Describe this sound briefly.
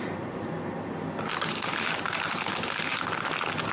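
Paper pudding-mix pouch crinkling and rustling as a spoon scoops powder out of it, with small clicks and taps.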